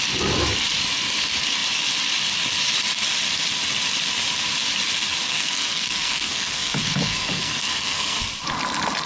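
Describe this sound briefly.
A ground-beef patty and sliced onions sizzling steadily in a cast-iron skillet on a propane camp stove, with a couple of short low thuds as the spatula works the patty.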